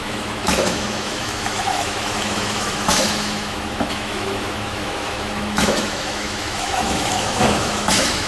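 Single-nozzle pneumatic piston liquid filling machine cycling: four sharp clunks a couple of seconds apart, each followed by a hiss of liquid pouring into a plastic jar, over a steady low hum.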